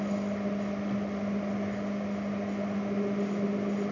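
Steady low electrical or mechanical hum with a faint hiss underneath, unchanging throughout.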